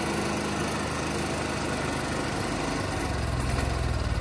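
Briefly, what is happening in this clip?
Onan Microquiet 4000 RV generator engine, fitted with a new carburetor, being started.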